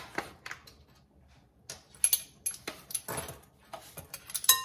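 Stainless steel measuring spoons clinking and jangling on their ring while salt is scooped from a paper pouch: a string of light clicks, taps and rustles, with one brief ringing clink near the end.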